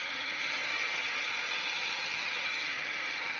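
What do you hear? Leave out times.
Electric hand mixer beating egg whites with sugar: after a couple of short knocks.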